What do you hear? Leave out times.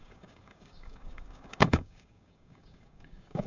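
Handling noise of irregular hollow knocks, clicks and rattles as a seat is lifted off its tubular metal frame and a ratchet strap over the battery box is worked loose.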